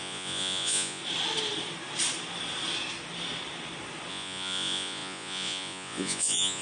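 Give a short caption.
A live young feeder rat squeaking faintly and repeatedly inside a ball python's enclosure.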